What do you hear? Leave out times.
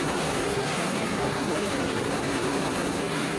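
Steady rushing noise of wind and water from a boat under way, with wind buffeting the microphone.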